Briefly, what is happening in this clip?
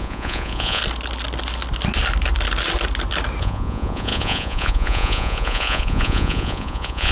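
Foil wrappers of Bowman Draft jumbo trading-card packs being torn open and crinkled.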